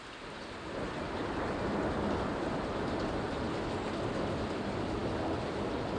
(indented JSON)
{
  "title": "Oberkassel, Düsseldorf, Deutschland - Düsseldorf, under rhine bridge, April hailstorm",
  "date": "2012-04-19 10:16:00",
  "description": "Standing under a part of a rhine bridge at an april early afternoon. The sound of a hailstorm and some passing by cars in the distance.\nsoundmap nrw - topographic field recordings and social ambiences",
  "latitude": "51.23",
  "longitude": "6.76",
  "altitude": "31",
  "timezone": "Europe/Berlin"
}